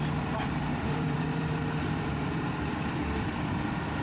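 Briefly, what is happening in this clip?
Engine of a heavy forklift running steadily as the machine maneuvers.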